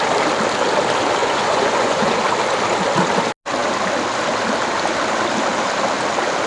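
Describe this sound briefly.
River water pouring and rushing over rock ledges and between boulders in a low waterfall: a steady, even rush.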